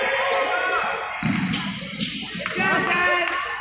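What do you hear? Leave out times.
Basketball game sounds: the ball thudding on the hardwood court with a few sharp knocks, short high squeals, and players and spectators calling out, all echoing in a large gym.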